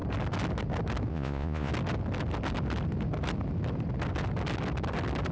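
Strong wind buffeting the microphone: a loud, constant low rumble with a dense crackling flutter over it.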